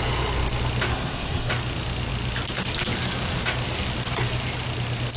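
Red plastic slotted spoon stirring chunky stew in a cast-iron Dutch oven: scattered light clicks and taps of the spoon against the pot and pieces of vegetable. A low steady hum runs underneath.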